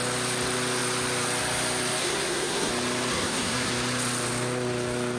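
Harbor Freight Predator 173cc single-cylinder OHV engine on a walk-behind rotary lawn mower running steadily at constant speed, blade turning.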